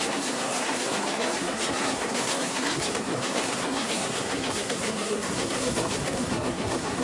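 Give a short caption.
BR Standard Class 4MT 4-6-0 steam locomotive No. 75078 running along the line: a steady, loud running noise from its wheels and motion on the track, heard from the cab side.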